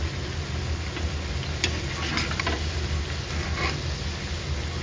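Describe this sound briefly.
Battered onion and potato pakoras deep-frying in hot oil in a wok with a steady sizzle. A spatula stirs and turns them, knocking against the wok in a few sharp clicks. A steady low hum sits underneath.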